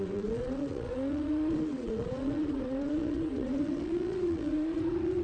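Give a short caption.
Vehicle engine revved hard and held at high revs.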